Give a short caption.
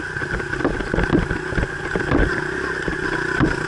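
Dirt bike engine running at a fairly steady speed, with many sharp knocks and jolts scattered throughout.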